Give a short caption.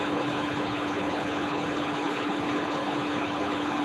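Chopped onions and curry leaves frying in oil in a kadai, a steady sizzle as the onions soften, with a steady hum underneath.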